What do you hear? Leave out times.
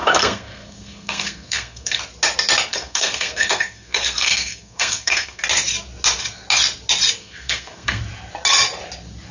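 Stainless steel kitchen bowls and utensils clinking and knocking on a stone counter.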